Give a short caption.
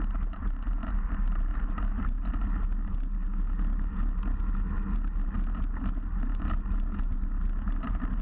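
Wind buffeting the microphone of an action camera mounted on a moving road bike: a loud, steady low rumble with a rush above it.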